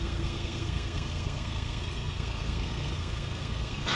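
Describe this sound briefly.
Heavy diesel engine running steadily.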